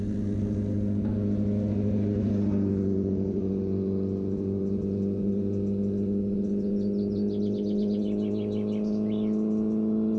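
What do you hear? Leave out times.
A car engine running close by, a steady, even hum whose pitch creeps up slightly.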